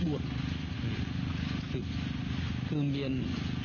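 A man's voice talking in short phrases over a steady low hum, with the talking resuming strongly about three seconds in.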